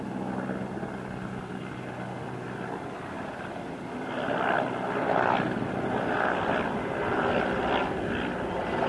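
A military helicopter flying overhead. About halfway through it grows louder as it comes nearer, with a rhythmic pulsing from the rotor over a steady engine hum.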